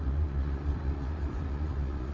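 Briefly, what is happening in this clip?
Steady low rumble of a car's running engine heard from inside the cabin.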